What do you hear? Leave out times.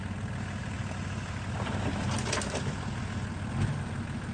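Nissan Patrol 4x4's engine running at low revs as it crawls down a steep earth bank, swelling now and then as the throttle is pressed. Sharp knocks and clunks from the tyres and body working over the ground.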